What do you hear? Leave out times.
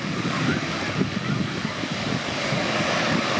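Small lake waves lapping and breaking in the shallows, with wind rumbling on the microphone.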